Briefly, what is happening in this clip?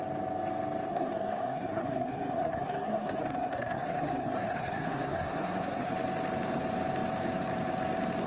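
Milling machine running.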